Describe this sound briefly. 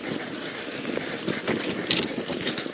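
Beta 300 RR single-cylinder two-stroke enduro bike engine running at low revs, with repeated knocks and clatter throughout.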